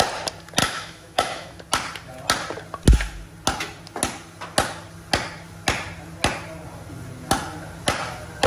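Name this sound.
wood chopping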